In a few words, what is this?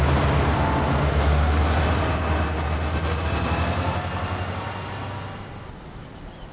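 train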